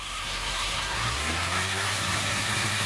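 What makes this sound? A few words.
vehicle engine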